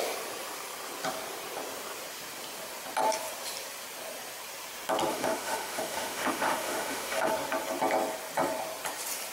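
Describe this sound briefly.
Small hand screwdriver driving a screw into the plastic HVAC fan switch assembly.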